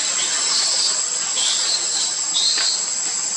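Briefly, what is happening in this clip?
Steady, high-pitched insect chorus.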